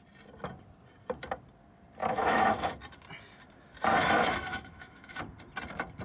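Roof tiles scraping as they are slid against one another by hand: two loud scrapes about a second and a half apart, with scattered knocks and clicks between.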